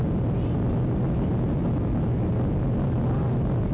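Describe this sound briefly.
Boeing 737-500's CFM56-3 jet engines and the airflow past the fuselage, heard inside the passenger cabin during the climb after take-off. It is a loud, steady low rumble with a constant hum under it.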